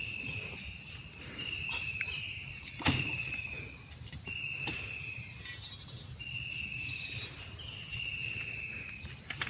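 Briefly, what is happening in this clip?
Steady high drone of insects.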